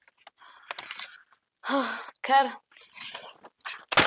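Two short vocal sounds from a person, about half a second apart, too brief for words. Faint rustling of handled paper and a click come before them.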